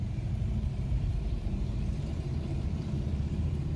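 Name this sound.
car interior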